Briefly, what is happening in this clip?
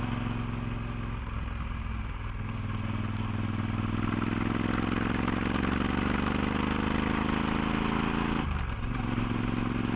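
Yamaha XT1200Z Super Ténéré's parallel-twin engine through a LeoVince slip-on exhaust with its dB-killer fitted, pulling uphill.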